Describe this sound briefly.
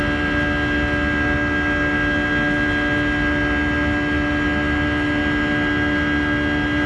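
Airbus A320 cabin noise in the climb after takeoff. The wing-mounted IAE V2500 turbofan runs at climb power as a steady drone, with several held whining tones over an even low rush of air.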